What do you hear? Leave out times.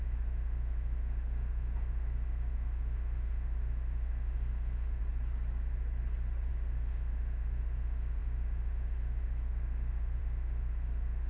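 Steady low electrical hum.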